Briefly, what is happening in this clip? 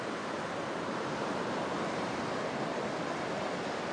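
Surf breaking on a sandy beach: a steady wash of waves.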